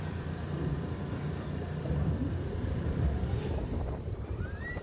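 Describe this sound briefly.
Test Track ride vehicle moving along its track: a loud, steady low rumble.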